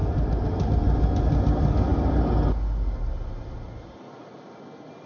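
A heavy six-wheeled military truck's engine running with a steady low rumble. It drops in level about two and a half seconds in and fades to a faint hum near the end.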